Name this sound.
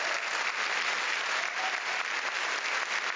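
applause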